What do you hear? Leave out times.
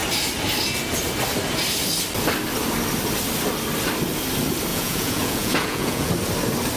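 Sawmill chain conveyors running: steel drive chains rattling over sprockets and sawn boards knocking together as they are carried across the transfer decks. It is a steady, dense clatter with frequent sharp knocks, and the mix shifts a few times.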